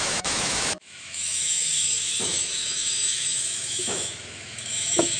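About a second of loud TV-static noise from a colour-bar transition effect, cutting off suddenly. Then a steady high hiss with about four light clicks as a 6-inch subwoofer driver with a metal trim ring is handled and seated in its cabinet.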